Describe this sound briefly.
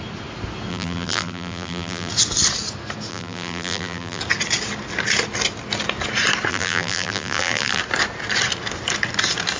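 Sheets of coloured paper and card being handled and turned over.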